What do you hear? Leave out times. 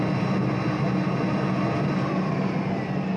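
Motor of a foaming bubble-bath tub running with a steady hum, over churning, frothing water.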